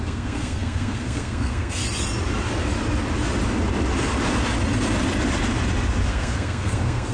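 A train passing at close range, its cars rolling over the rails with a steady low rumble that grows louder toward the middle. There is a brief high-pitched sound about one and a half seconds in.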